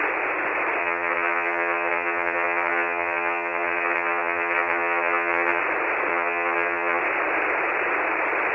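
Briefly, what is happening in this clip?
Steady, even hiss of band noise from an HF ham radio receiver on single sideband in the 40-metre band. It is squeezed into the narrow voice passband, with no station transmitting between overs.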